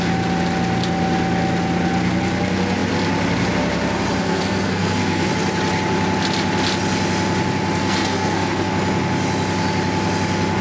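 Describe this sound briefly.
EMD diesel locomotive running as the train rolls along, engine and rail noise together.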